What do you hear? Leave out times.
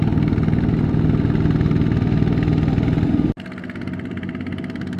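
Single-cylinder diesel engine of a Kubota RT120 walk-behind power tiller running steadily while it hauls a trailer loaded with rice sacks through mud.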